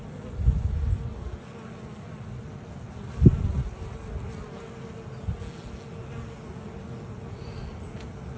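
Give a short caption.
Honeybees buzzing in a steady drone as they come and go at the entrance of a wooden hive. A few low bumps are heard.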